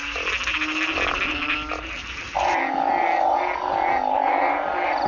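Chorus of frogs calling, repeated low croaks overlapping one another. A steady higher hiss starts suddenly about two and a half seconds in and carries on under the calls.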